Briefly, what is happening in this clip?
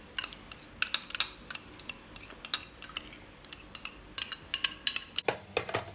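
Metal spoon clinking and scraping against a small glass bowl as a frothy yeast mixture is scooped out of it: a quick run of sharp taps.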